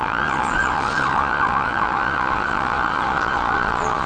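Emergency vehicle siren: a wail that has climbed to its top pitch breaks into a fast up-and-down yelp, then dies away near the end.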